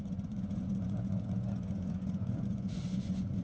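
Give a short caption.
Drag car engine idling with light blips.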